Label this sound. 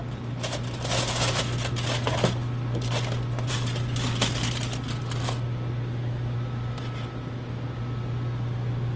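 foil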